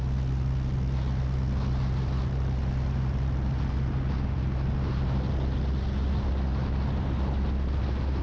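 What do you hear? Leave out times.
Single-engine Cessna's piston engine and propeller running steadily on the ground.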